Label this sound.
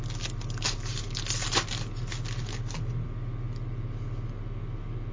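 foil wrapper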